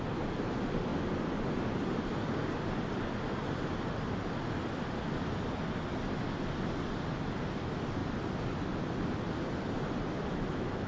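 Sea surf washing steadily over a rocky shore: an even, unbroken rushing noise.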